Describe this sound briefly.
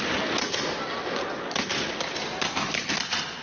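Shotguns fired at close range in quick, irregular succession: about a dozen sharp blasts over the chatter of a street crowd.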